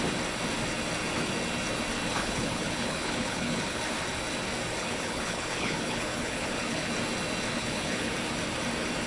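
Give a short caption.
Steady hiss with a few faint steady hum tones underneath: the background noise of the recording, with no other sound standing out.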